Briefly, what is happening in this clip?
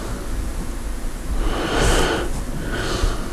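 A person breathing faintly close to the microphone.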